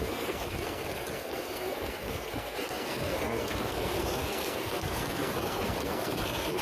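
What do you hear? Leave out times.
Rushing, splashing river water around an inflatable raft, with wind buffeting the microphone.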